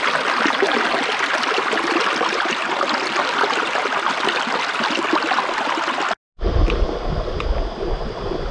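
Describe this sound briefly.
Shallow rocky creek running over stones, a steady trickling and babbling flow. It is quieter and uneven for a stretch.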